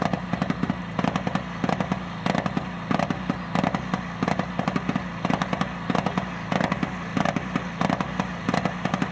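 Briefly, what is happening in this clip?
Mitsubishi Lancer Evolution rally car's turbocharged four-cylinder engine idling steadily while stationary, its exhaust popping and crackling rapidly and irregularly throughout.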